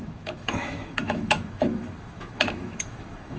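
Irregular sharp clicks and light taps, metal against metal and plastic, as a spring retaining clip is squeezed and pushed onto the motor shaft at the hub of a plastic squirrel-cage blower wheel.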